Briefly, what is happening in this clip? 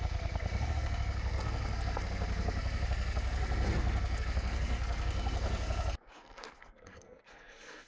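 Royal Enfield 650 parallel-twin motorcycle engine running steadily while being ridden.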